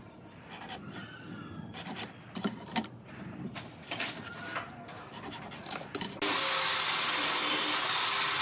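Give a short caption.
Scattered knocks and clicks of wood being handled.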